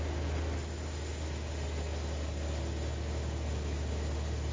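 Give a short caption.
Large band sawmill running steadily while its blade saws lengthwise through a huge trembesi (rain tree) log, a constant low motor hum under the noise of the cut.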